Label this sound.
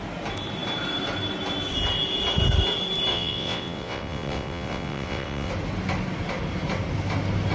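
frying paratha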